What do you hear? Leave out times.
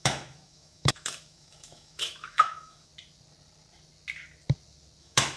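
Eggs tapped and cracked against the rim of a ceramic mixing bowl and broken open into it: a scatter of sharp taps and clicks with pauses between, and soft rustles of shell and hands.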